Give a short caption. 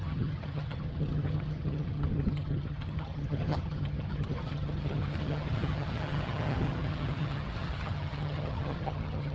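A 250-horsepower outboard idling as the bass boat eases off the launch ramp, with wind buffeting the microphone.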